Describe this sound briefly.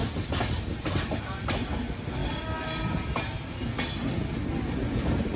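Passenger train running along the track, heard from an open coach doorway: a loud steady rumble of the wheels with irregular sharp clicks of wheels over the rails.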